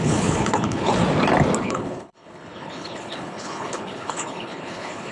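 A manual wheelchair rolling over asphalt, with scattered clicks, for about two seconds. The sound then cuts out, leaving quiet outdoor ambience with a few faint bird chirps.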